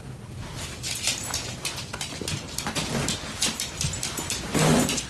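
Handling noise from a search through clothes and a bag: rustling of fabric with a quick, irregular run of clicks and taps, and a louder scuffle about five seconds in.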